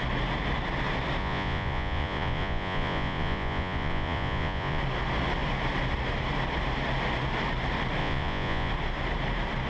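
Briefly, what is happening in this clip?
Vertical wind tunnel running at flying speed: loud, steady rushing air through the flight chamber with a strong low rumble underneath, unchanging throughout.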